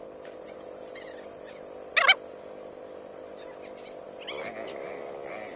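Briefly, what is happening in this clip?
Motor scooter engines running on a forest trail.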